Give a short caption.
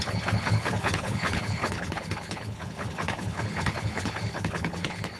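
Mechanical power hammer pounding a red-hot steel axe blank in a rapid, steady run of blows, its motor running underneath.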